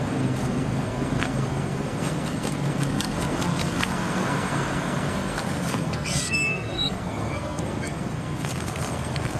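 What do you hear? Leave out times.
Steady low engine hum and traffic noise of a busy street.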